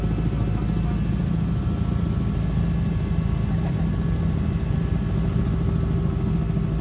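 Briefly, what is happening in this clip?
Helicopter running steadily, heard from inside the cabin: a loud, constant low drone with a fast, even beat from the rotor.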